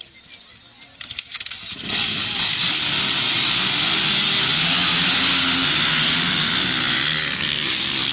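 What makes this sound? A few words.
motocross motorcycles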